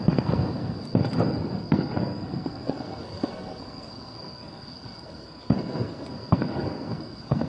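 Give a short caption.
Aerial firework shells bursting at a distance.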